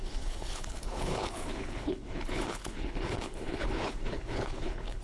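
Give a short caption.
Repeated bites into a hand-packed block of shaved ice.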